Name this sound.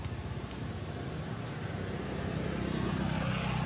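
vehicle engine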